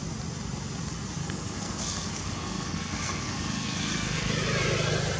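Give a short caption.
Road traffic: steady engine and tyre noise.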